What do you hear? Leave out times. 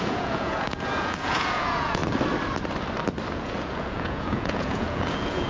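Many fireworks and firecrackers going off at once across the city: a continuous rumble of distant bursts with sharp nearer bangs at irregular intervals and a few whistles.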